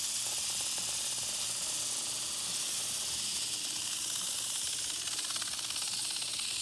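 Fedders fan motor running with sandpaper held against its spinning shaft: a steady, loud abrasive hiss over a faint motor hum, swelling slightly near the end, as the surface rust is sanded off the shaft.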